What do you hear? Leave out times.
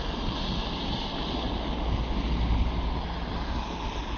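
Wind buffeting the microphone with a deep rumble, over a steady rush of sea surf and heavy rain.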